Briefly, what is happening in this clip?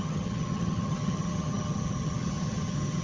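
Steady low mechanical hum of running engines or machinery, with faint steady higher-pitched whines above it; the pitch of the hum shifts slightly a few times.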